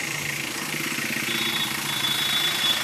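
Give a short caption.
A tow truck's engine idling with a steady low hum that grows gradually louder.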